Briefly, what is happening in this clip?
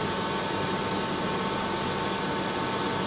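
CNC lathe running while turning a steel shaft for a screw-compressor rotor: a steady machine noise with a constant whine.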